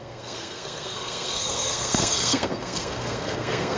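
A WoodRiver #5-1/2 bench plane taking a full-width shaving along the edge of a red oak board. The blade's cutting makes a hiss that grows louder and stops sharply about two and a half seconds in, with a light knock of the plane around then.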